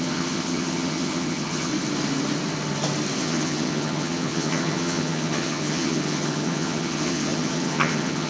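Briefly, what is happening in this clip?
XH-450 dumpling-wrapper machine running steadily, its motor driving the dough-sheeting rollers and conveyor belts with a faint steady whine.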